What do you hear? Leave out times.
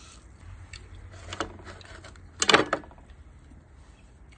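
Fresh leafy greens being snapped and broken by hand.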